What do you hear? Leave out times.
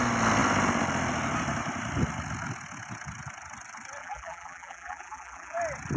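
Diesel tractor engines labouring in deep mud.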